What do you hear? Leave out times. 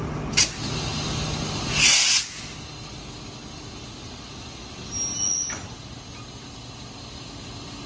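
Compressed air hissing from the brake line as a TRA E300-class electric locomotive is uncoupled from a cement hopper wagon.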